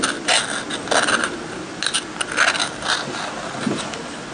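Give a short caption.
Small metal pick scratching and ticking against the round metal housing of a moped carburettor while a cork gasket is worked into its groove. Light, irregular scrapes with a few sharper clicks.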